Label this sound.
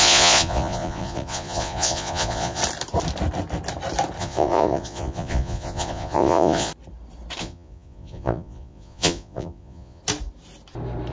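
plastic bag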